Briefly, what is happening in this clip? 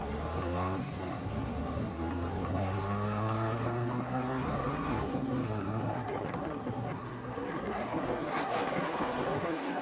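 Yamaha R15's single-cylinder engine accelerating hard up through the gears, revs climbing, with a steady rush of wind noise as the speed builds.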